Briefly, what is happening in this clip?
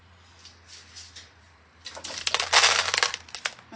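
Crushed mirror glass and glass crystals being scattered by hand onto a resin-coated canvas: intermittent bursts of rustling and small hard pieces landing, with crinkling from their container, over a low hum.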